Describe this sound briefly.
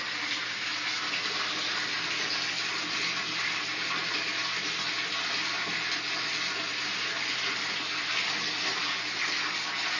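Aquarium water splashing and bubbling steadily from its circulation or aeration, over a low steady hum from the pump.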